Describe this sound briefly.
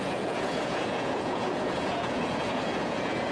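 Freight train cars rolling past at close range.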